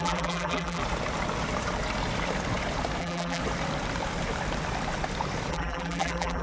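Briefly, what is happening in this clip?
Running water, a steady even rush like a small stream or waterfall.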